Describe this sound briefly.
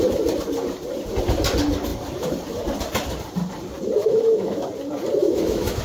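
Flock of Alföldi-Körösi tumbler pigeons cooing continuously, many coos overlapping, with a few sharp clicks.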